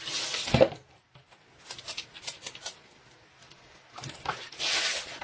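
Wet clothing scrubbed by hand with a bar of laundry soap in a concrete laundry sink: bursts of rubbing and wet sloshing, with a thump about a second in and scattered light clicks in between.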